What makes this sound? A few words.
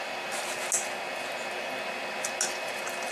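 pepper mill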